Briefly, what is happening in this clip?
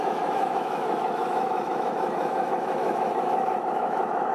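Radio-controlled model truck or construction machine running with a steady mechanical hum.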